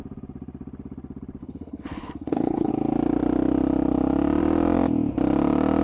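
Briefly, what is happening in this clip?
Single-cylinder dirt bike engine running at low throttle.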